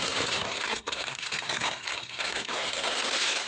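Paper takeout wrapping and bag crinkling and rustling steadily as hands unwrap the food.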